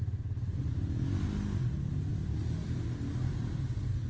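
Quad bike engine idling close by, a steady low running, with a second quad's engine revving more faintly as it comes through the water.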